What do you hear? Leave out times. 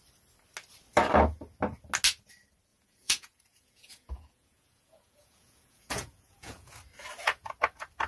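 Chainsaw housing parts being handled and unscrewed with a screwdriver.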